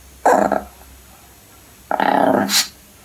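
Small dog barking twice at a toy's reflection in a mirror: a short bark about half a second in, then a longer one ending in a sharp click.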